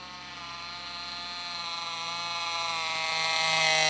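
Two-stroke MVVS model engine of a radio-controlled Messerschmitt Bf 109 running, rising slowly in pitch and growing louder as the model comes in to land close by.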